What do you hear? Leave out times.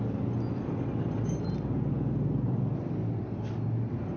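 Steady road traffic noise with a low engine rumble from passing vehicles.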